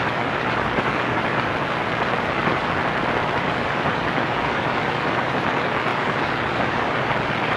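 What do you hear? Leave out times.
Steady hiss of an AM radio receiver tuned to 1490 kHz, with no programme audible: the long-distance station's signal has faded down into the noise.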